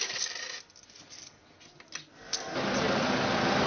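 Coins clinking: several small metallic clicks in the first second and a half, and one more sharp click a little after the middle. A steady background hiss rises near the end.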